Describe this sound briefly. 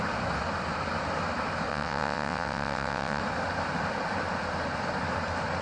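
A steady low hum and hiss of background noise, even throughout, with no distinct events.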